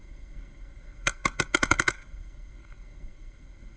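Paintball marker firing a rapid string of about nine shots in under a second, a little over a second in.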